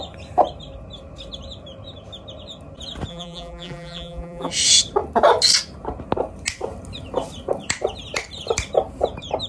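A brood of newly hatched chicks peeping in many short, high cheeps, with a hen clucking. A few louder calls come about five seconds in, followed by a run of sharp clicks.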